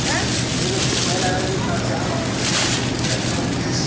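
Supermarket background: a steady low hum with distant, indistinct voices, and a couple of faint knocks about a second in and near the three-second mark.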